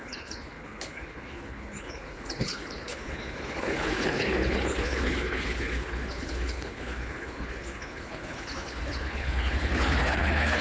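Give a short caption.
Outdoor evening ambience.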